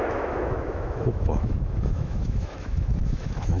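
Distant gunshot, its rolling report echoing and fading over about a second and a half. A low rumble runs beneath.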